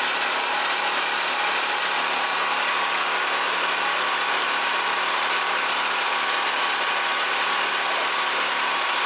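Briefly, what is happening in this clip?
Motor boat's engine running at a steady speed, an unchanging drone with several steady tones in it.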